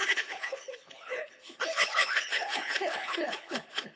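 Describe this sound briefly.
People laughing in repeated bursts, with short breaks between the bursts.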